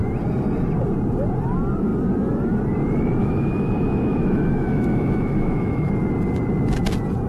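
Electric motor and propeller of an FPV flying wing in flight, heard through the onboard microphone: a steady rushing of wind and prop noise, with a thin motor whine that rises in pitch and then slowly falls as the throttle changes. A short crackle comes near the end.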